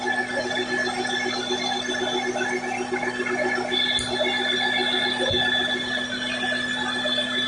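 Live bee-removal vacuum running at reduced suction, a steady hum with a faint higher whine, as its hose draws honey bees out of a wall cavity.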